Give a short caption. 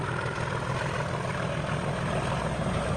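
Class 37 diesel locomotive 37407, its English Electric V12 engine running under power, with wheel and rail noise as it passes.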